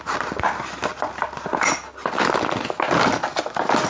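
Metal sockets and tools clicking and rattling in a plastic blister-pack socket-set tray as it is handled, with plastic crinkling, a string of short irregular clicks and knocks.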